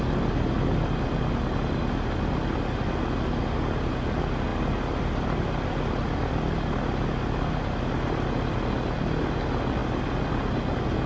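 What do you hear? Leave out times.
AutoGyro MTOsport gyroplane's four-cylinder boxer engine and pusher propeller idling steadily while the aircraft stands still, heard from the open cockpit.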